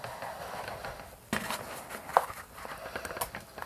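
Hand-cranked pasta machine, used as a print press, rolling a paper-and-foam print sandwich through its steel rollers: faint rubbing with a few irregular clicks and knocks, the clearest about one and a half and two and a half seconds in.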